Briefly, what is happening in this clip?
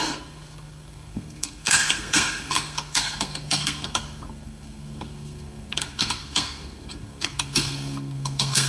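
Sharp, irregular clicks and taps of small metal parts on a Mossberg 535 pump shotgun as the shell stop is fitted back into the receiver by hand.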